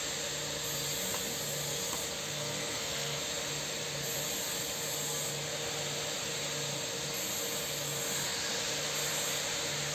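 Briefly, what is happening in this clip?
Steady power-tool noise: a hiss over a constant hum.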